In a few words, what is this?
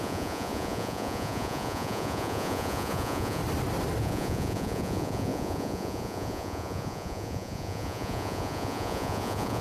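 ocean waves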